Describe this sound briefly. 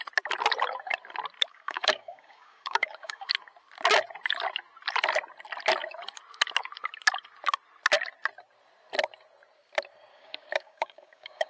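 Water splashing and sloshing in quick, irregular bursts from a swimmer's strokes.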